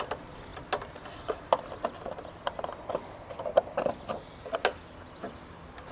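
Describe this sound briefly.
Scattered clicks and knocks of hands working a public EV charging bollard: its hinged socket flap opened and a plug pushed into the socket.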